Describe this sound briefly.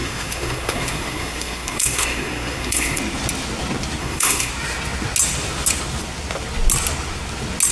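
Metal thurible clinking against its chains as it is swung to incense the Book of the Gospels: about eight sharp metallic clinks, roughly in pairs, the later ones ringing briefly.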